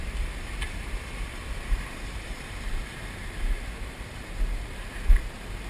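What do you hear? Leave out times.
Low, uneven rumble of wind and handling noise on a handheld action camera's microphone, with a few faint clicks and taps.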